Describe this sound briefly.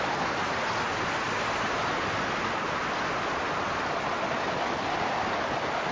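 Loud, steady rush of wind over the trike-mounted camera's microphone, mixed with the noise of the mono trike's Polini Thor 250 single-cylinder two-stroke engine driving its pusher propeller.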